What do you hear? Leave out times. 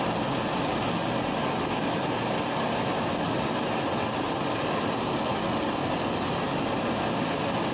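Bernzomatic MAP-gas hand torch burning steadily, its flame held on a steel shrink-fit tool holder to heat it for inserting a tool. An even rushing noise with no change in level.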